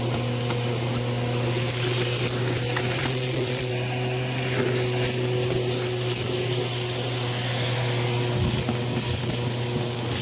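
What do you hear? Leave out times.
Bissell Helix Turbo vacuum running steadily, its crevice tool sucking up gritty dirt, fluff and confetti, with frequent small crackles as debris rattles into the tool and hose.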